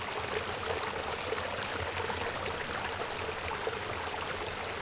Sound effects > Natural elements and explosions
Creek in the mountains
A stream in the mountains of Crimea Recorded using Tascam Portacapture X8
creek, river, stream, water